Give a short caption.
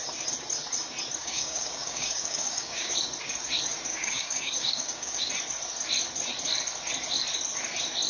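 Night chorus of crickets and frogs.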